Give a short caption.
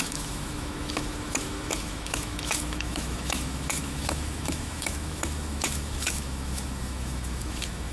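Marttiini Wilderness Axe, a small carbon-steel hatchet, chopping into a branch.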